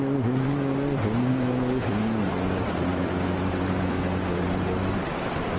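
Boat motor running, its pitch wavering up and down at first and then settling to a steady note about two and a half seconds in, over the rush of river water past the hull.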